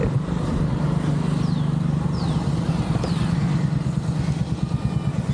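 A small vehicle engine idling close by: a steady, low, rapid pulsing that holds even throughout.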